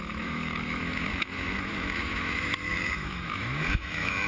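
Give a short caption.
Motocross bike engine heard from a camera on the bike, revving up and falling back over and over as it is ridden hard.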